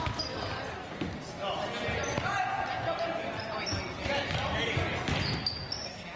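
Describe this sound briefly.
Handball game on a hardwood gym floor: the ball bouncing, shoes squeaking in short high chirps, and players calling out, all echoing in a large gymnasium.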